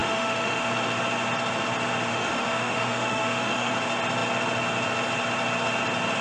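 Metal lathe running at steady speed with no cut being taken, its spindle and chuck giving an even hum with several steady tones.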